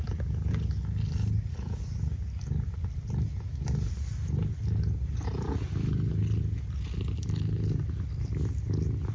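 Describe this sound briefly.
Mother cat purring continuously while nursing her newborn kittens: a steady low rumble.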